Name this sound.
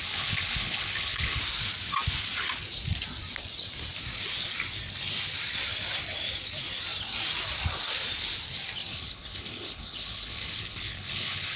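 ambience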